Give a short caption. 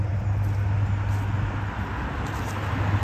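Road traffic: a vehicle going past on the road.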